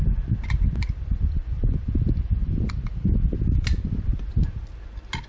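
Close handling noise of a Pro'sKit battery-operated soldering iron's plastic body: irregular low rubbing, with several sharp plastic clicks as its battery end cap is worked off.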